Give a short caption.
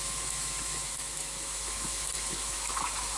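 Night-time outdoor ambience picked up by a wildlife camera's microphone. A steady high hiss runs throughout.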